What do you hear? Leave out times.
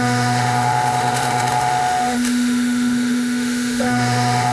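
A Sandvik CoroMill Plura solid carbide end mill in a CNC machining centre, side-milling a metal block on a WaveForm toolpath.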